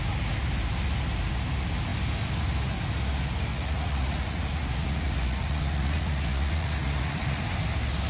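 Thames Clipper river catamaran under way, heard from inside the passenger cabin: a steady low engine drone under a constant rushing noise.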